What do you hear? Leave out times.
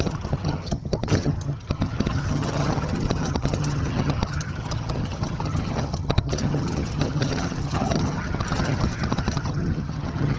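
Mountain bike clattering down a packed-dirt forest trail at speed: tyres rolling over the bumps, with chain, frame and fork rattling in a dense run of knocks over a steady low rumble.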